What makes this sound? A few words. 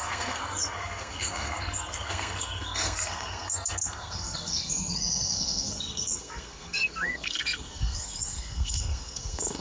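bird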